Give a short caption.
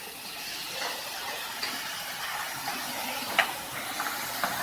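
Aluminium pressure die casting machine at work: a steady hiss with metal clanks and knocks scattered through it.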